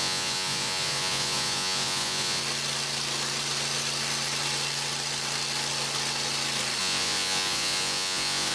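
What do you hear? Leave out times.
Engine of a Hud-Son Oscar 36 portable bandsaw mill running at a steady speed as the saw head works along a soft maple log.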